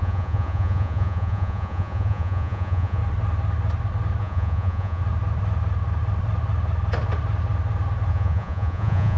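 Motorcycle engine idling steadily at a standstill, with a single sharp click about three-quarters of the way through. The engine note shifts just before the end.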